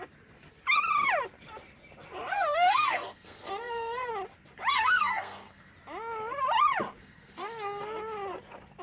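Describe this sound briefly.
Dog whimpering.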